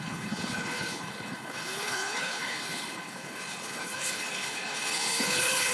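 Traxxas Jato nitro RC truck's small glow engine revving up and down as it is driven, its pitch rising and falling. Near the end it holds a long, high full-throttle run, the loudest part, which cuts off sharply.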